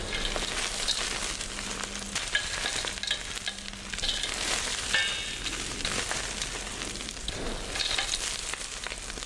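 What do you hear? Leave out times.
Gym chalk crushed and crumbled in the hands, a dense, continuous crunching crackle.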